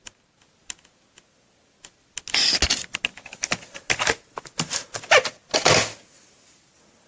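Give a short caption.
Hard plastic of a VHS clamshell case being handled.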